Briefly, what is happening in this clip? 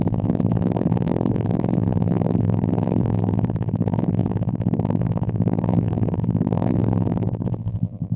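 Royal Enfield Classic 350 single-cylinder engine running through its stock exhaust, rising and falling in speed.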